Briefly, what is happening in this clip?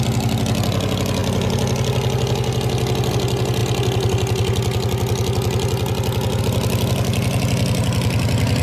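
The Munster Koach hot rod's engine idling as the car rolls slowly, a steady low exhaust rumble throughout.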